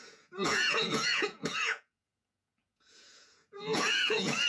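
A man coughing and clearing his throat in two fits, the second starting near the end.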